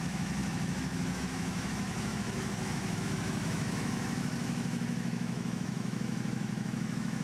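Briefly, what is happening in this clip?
Aprilia RST1000 Futura's 60° V-twin idling steadily through a pair of BEF slip-on exhaust cans, the sound reflecting in a closed garage.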